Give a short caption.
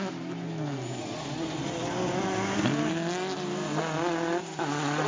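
Autocross race car engines running hard, the revs repeatedly rising and falling, as a car comes past close by.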